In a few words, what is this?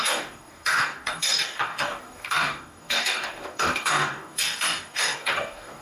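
wrench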